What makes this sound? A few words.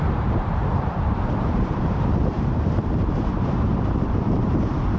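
wind noise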